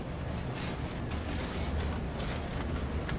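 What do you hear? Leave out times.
Busy store background noise: a steady low rumble under scattered knocks and clatter.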